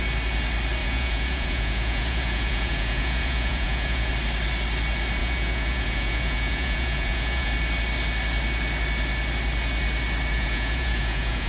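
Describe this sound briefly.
Canadair CF-104D Starfighter's J79 turbojet running steadily at ground idle: a constant high whine over a heavy low rumble.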